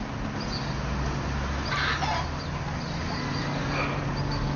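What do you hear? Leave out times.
Outdoor ambience: repeated short, high bird chirps over a steady low hum.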